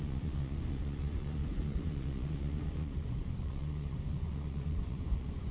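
Steady low rumbling hum of the ferry's onboard machinery, carried through the hull into a small cabin, with a few faint steady low tones in it and no change throughout.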